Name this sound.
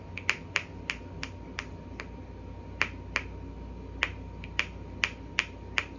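fidget toy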